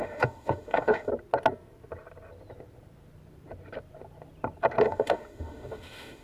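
Clicks and knocks from handling a PCP air rifle, likely working its bolt and loading it, in two quick clusters: a run of sharp clicks in the first second and a half, then another burst about five seconds in.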